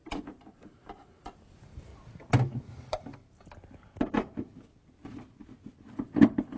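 Quarter-inch nut driver backing out the screws that hold a refrigerator evaporator assembly to the freezer back wall: scattered light clicks and scrapes of the driver and gloved hand, with a few louder knocks.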